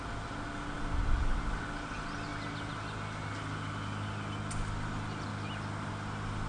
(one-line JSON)
{"title": "R. Actriz Palmira Bastos, Lisboa, Portugal - Spring will arrive, early bird activity", "date": "2021-02-16 05:01:00", "description": "Early morning sounds before sunrise, mainly birds\nSome machine noise also", "latitude": "38.75", "longitude": "-9.11", "altitude": "65", "timezone": "Europe/Lisbon"}